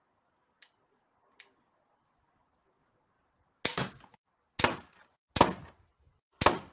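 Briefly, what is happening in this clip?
Pistol crossbow shooting standard aluminium bolts into an LCD TV.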